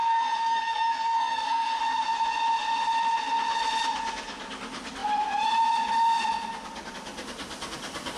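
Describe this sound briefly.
GWR King class four-cylinder 4-6-0 steam locomotive No. 6024 King Edward I approaching at speed, its running noise growing steadily louder.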